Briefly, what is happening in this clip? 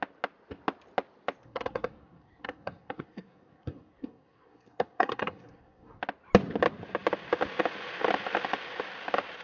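Aerial fireworks display: a rapid series of sharp bangs and crackles from bursting shells, with stretches of a steady pitched hiss among them.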